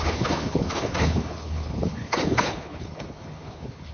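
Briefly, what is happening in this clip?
Konan Railway electric commuter train passing close by, its wheels clicking in pairs over the rail joints above a steady low hum.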